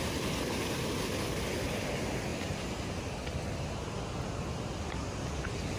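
Steady rush of a waterfall and rapids, white water pouring over rock.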